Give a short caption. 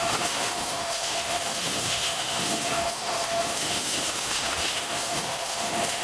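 Vacuum cleaner running steadily with a constant whine, its nozzle crackling and rattling as it sucks up confetti and paper bits from a shaggy rug and carpet.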